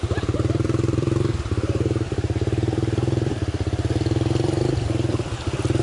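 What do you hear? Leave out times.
A vehicle engine running steadily at low speed, close by, with a fast even firing pulse and small dips in level now and then.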